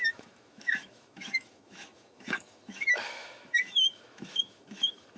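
Screw clamp of a metal rod holder being turned tight on an inflatable boat's bench, squeaking with each turn: a run of short squeaks, about two a second.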